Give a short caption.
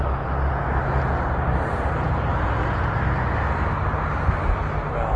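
Steady outdoor rushing noise with a heavy low rumble and a few dull thumps, with faint distant voices underneath.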